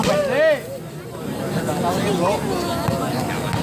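A volleyball being struck during a rally: one sharp hit about a quarter of a second in, then two more sharp hits close together near the end, well under a second apart.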